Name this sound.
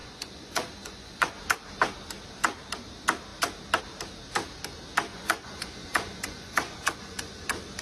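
hammer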